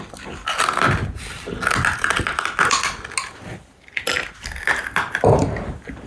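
Metal spoon scraping and clicking against porcelain dishes as crushed garlic is spooned into a bowl of soup, a run of short clicks and scrapes with a sharper knock about five and a half seconds in.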